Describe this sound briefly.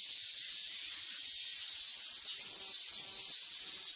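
Male cicada singing.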